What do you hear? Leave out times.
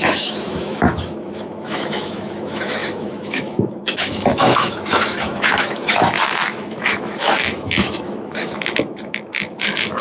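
Close-miked eating: chewing with plastic spoon and fork clicking and scraping in a styrofoam takeout container.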